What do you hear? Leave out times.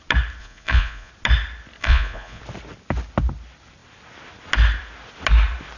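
Axe striking wood.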